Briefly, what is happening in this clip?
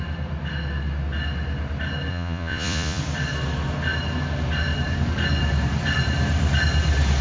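Metrolink commuter train pulling into the station and stopping: the diesel locomotive's low engine rumble swells as it passes close by.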